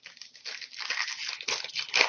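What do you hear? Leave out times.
A foil hockey-card pack being torn open by hand.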